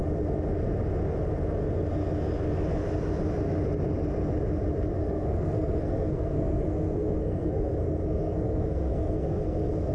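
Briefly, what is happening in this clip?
Truck driving along a street at steady speed: engine and road noise, loud and unbroken, mostly low-pitched, with a steady hum.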